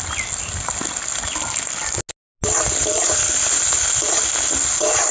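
Peeled lotus seeds sizzling in hot mustard oil and spice paste in a metal wok (kadai), stirred with a metal spatula that scrapes the pan. The sound breaks off for a moment a little before halfway, then comes back louder.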